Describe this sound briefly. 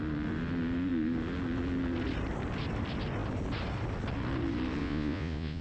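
Motocross bike engine heard from on board while riding a dirt track, revving up and falling back again and again with the throttle and gear changes.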